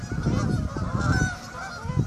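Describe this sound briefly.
A large flock of geese honking, many calls overlapping in a continuous chorus.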